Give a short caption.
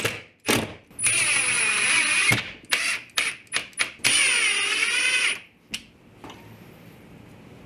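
Cordless drill/driver running in several short bursts, its whine rising and falling in pitch, as it drives screws to fix a wooden tool rack to the wall.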